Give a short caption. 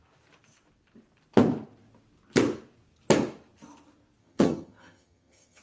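A Swiffer sweeper being whacked hard again and again, swatting at a large many-legged bug.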